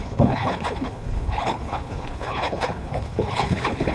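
Gasoline pouring from a red plastic outboard fuel tank into a plastic jug, the tank being emptied of fuel suspected of carrying sediment, with small knocks and scrapes of the plastic as it is handled.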